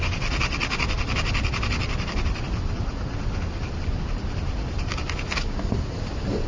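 Pencil shading on tempera-painted card, a surface that scratches a lot: faint, rapid, even scratching strokes that stop about five and a half seconds in.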